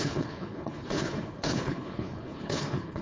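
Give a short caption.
Fireworks display.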